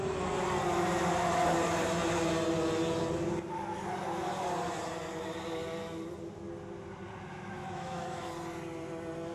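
125cc two-stroke kart engines racing past at high revs, the pitch dipping and rising as the karts brake and accelerate through the corners. They are loudest about one to three seconds in as karts pass close, then fade as they move off.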